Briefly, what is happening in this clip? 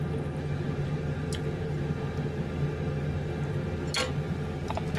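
Chopsticks clicking against a small ceramic bowl and a metal pan as soup ingredients are picked out: a few scattered light clinks.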